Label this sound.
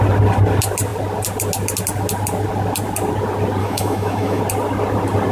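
pressure switch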